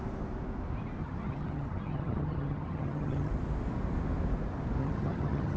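Steady low rumble of distant road traffic, slightly louder from about halfway through.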